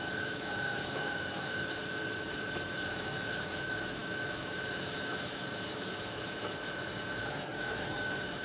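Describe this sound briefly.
Tool and cutter grinder's wheel whining steadily.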